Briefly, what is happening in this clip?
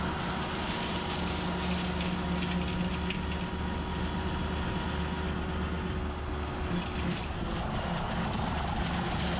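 New Holland T2420 compact tractor's diesel engine running steadily under load, driving a rear rotary mower whose blades grind through a pile of cut berry vines.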